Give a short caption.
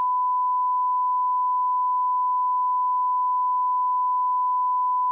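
Steady 1 kHz reference tone, the test tone that accompanies SMPTE colour bars, held as one unbroken pitch.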